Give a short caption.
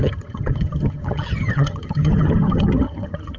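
Underwater sound picked up through an action camera's housing: water rushing and gurgling as the swimmer moves, with scattered sharp clicks and knocks.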